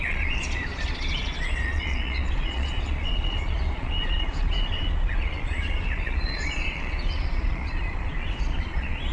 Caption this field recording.
04:30 Brno, Lužánky park, Soundscapes of the Anthropocene, (remote microphone: AOM5024/ IQAudio/ RasPi2)